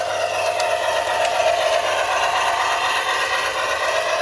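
Bachmann Climax G-scale model steam locomotive running along garden-railway track: a steady whir of its electric motor and gearing, with wheels rolling on the rails.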